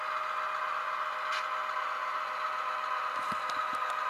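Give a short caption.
A sound-equipped model of a GP38-2 diesel locomotive runs along the track, its onboard speaker playing a steady diesel engine drone with no deep bass.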